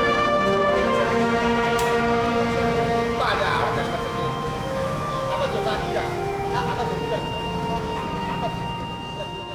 Erchong Floodway, New Taipei City - Band Practice
Band Practice, Beneath the viaduct, Rode NT4+Zoom H4n
New Taipei City, Taiwan